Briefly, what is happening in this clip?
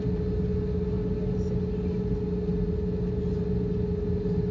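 Steady drone of an Airbus A320 on the ground: two even hum tones over a low rumble, with no spool-up or change in level.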